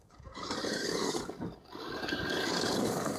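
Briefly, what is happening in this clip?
Electric 1/10-scale RC trucks running over gravel: motor whine and tyres crunching on loose stones.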